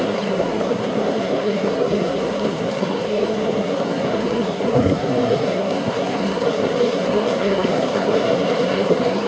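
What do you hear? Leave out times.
A steady low hum throughout.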